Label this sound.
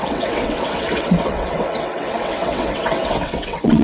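water tap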